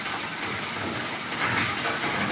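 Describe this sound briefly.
Plastic shredder-granulator running and processing plastic: first the shredder rotor chewing chunks of blue plastic over a steady low machine hum.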